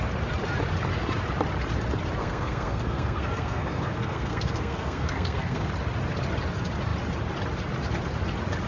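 Steady rain falling, with many small drops tapping close by and one sharper tap about one and a half seconds in.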